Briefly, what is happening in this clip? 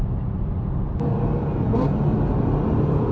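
Car engine and road noise of a moving car.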